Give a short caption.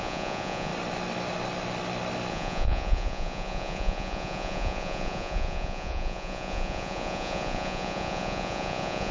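Ozone machine's small air pump running with a steady electric hum made of several fixed pitches.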